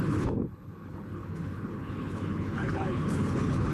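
Murmur of a gathered crowd talking outdoors, over a low steady hum. A louder sound cuts off abruptly about half a second in, and the chatter slowly grows louder again.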